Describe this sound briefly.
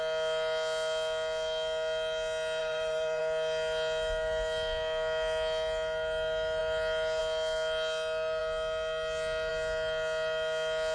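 Federal Signal SD-10 single-phase rotating outdoor warning siren holding the steady chord of its one-minute alert.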